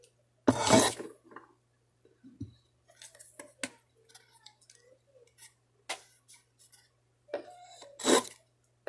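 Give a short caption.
Small wooden kumiko pieces being worked and handled by hand: irregular taps, clicks and short scraping rubs with pauses between them, over a faint steady low hum.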